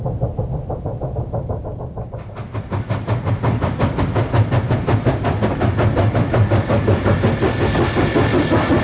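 Chinese JS-class steam locomotive working a loaded coal train: fast, even exhaust chuffs with the clank of its running gear. Distant and muffled at first, it turns abruptly close and louder about two and a half seconds in, and keeps building as the engine passes.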